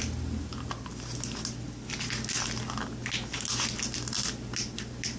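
A small plastic glue bottle crinkling and clicking as it is twisted in the hands and bitten at the cap in an attempt to get it open: a scatter of short, sharp crackles through the whole stretch.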